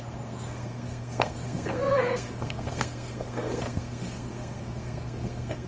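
Domestic cat purring steadily while rolling and rubbing against a hairbrush, with one short cat call about one and a half seconds in and a few soft clicks.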